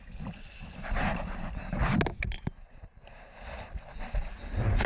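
River water rushing and splashing around a kayak, rising and falling in swells, with a few sharp knocks and wind buffeting the microphone.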